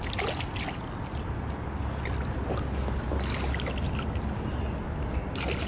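River water running and lapping against a concrete bank, over a steady low rumble. A few brief sharp sounds stand out, about half a second in, around three and a half seconds, and near the end.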